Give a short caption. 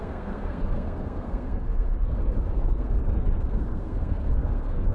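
Inland motor tanker passing on the river.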